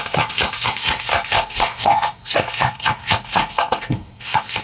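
A deck of oracle cards shuffled by hand: a quick, even run of sharp card slaps, about five a second, that breaks off about three-quarters of the way through, followed by a few sparser soft sounds as a card is drawn and laid down.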